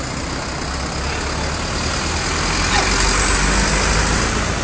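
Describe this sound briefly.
A heavy road vehicle passing close by.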